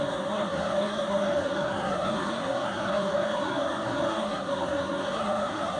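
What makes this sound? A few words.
donkey engine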